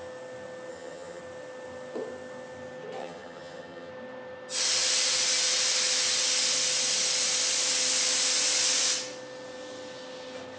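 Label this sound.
welder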